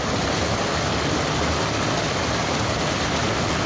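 Steady rush of flowing stream water, an even hiss with no distinct splashes or knocks.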